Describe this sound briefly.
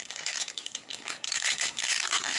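Thin clear plastic blister packaging crinkling and crackling as an action figure is pried out of it, with a few small clicks.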